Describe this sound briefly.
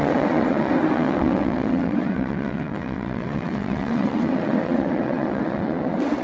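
B&M inverted roller coaster train running along its steel track: a steady rumble of wheels on rail.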